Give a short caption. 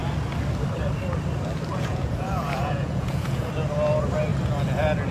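Outdoor car-meet ambience.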